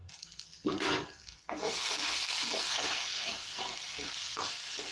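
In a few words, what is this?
frying food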